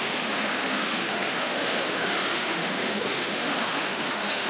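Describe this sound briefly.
Steady, dense crackling and clinking of broken white tile shards shifting and grinding under many people's feet, with a murmur of voices beneath.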